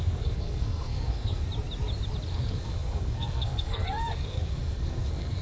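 Bird calls: several runs of rapid high-pitched ticking trills, and one short call about four seconds in that rises and falls in pitch, over a steady low rumble.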